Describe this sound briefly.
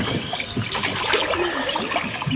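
Water splashing and lapping around a small rowed boat, with the slap of oar strokes, and short pitched calls from time to time.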